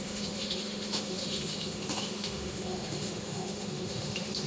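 Kara sev strands deep-frying in hot oil in a kadai, a faint steady sizzle with scattered small crackles, under a low steady hum.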